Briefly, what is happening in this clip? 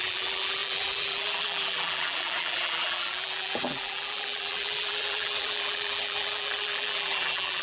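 Handheld electric circular saw running steadily and cutting across lumber boards, its motor pitch sagging briefly several times as the blade bites into the wood. About ten sharp wooden knocks are scattered through.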